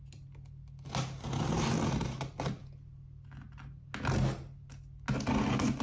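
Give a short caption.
A cardboard shipping box being opened by hand: packing tape slit with a knife, and cardboard flaps scraping and rustling. A few sharp knocks stand out.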